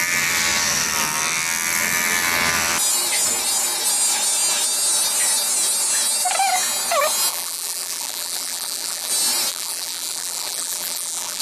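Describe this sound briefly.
Electric hair clippers buzzing steadily while cutting short hair on the back and sides of the head.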